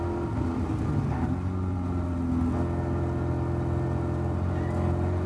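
Caterham Academy race car's four-cylinder engine heard onboard at high revs, lifting off and changing down about a second in for a corner, then pulling and climbing steadily in pitch as the car accelerates out.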